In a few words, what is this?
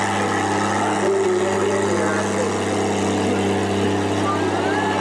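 car engine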